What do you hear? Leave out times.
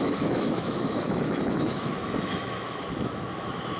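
A steady low engine drone mixed with wind buffeting the microphone.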